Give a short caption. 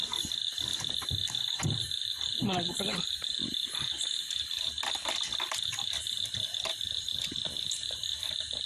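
Night chorus of frogs croaking, with insects keeping up a steady high trill. Scattered clicks and knocks come from the cast net being gathered up by hand.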